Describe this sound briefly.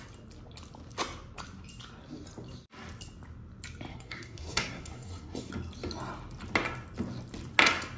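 Close-up eating sounds: a man chewing mutton with wet mouth clicks and lip smacks at irregular moments, along with his fingers scraping and squishing through thick gravy on the plate.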